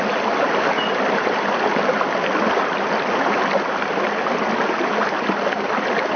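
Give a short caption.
Shallow, clear forest stream running over rocks close to the microphone: a steady, even rush and babble of water.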